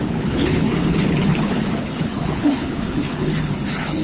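Ambulance van's engine running at low speed as it manoeuvres, a steady low hum, with faint voices in the background.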